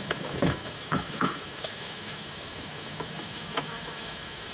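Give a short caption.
Steady chorus of crickets: several high, unbroken tones.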